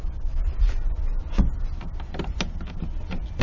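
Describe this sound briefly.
Metal hasp latch on a wooden chicken-coop nest box being flipped shut and fastened by hand: a run of light clicks and knocks.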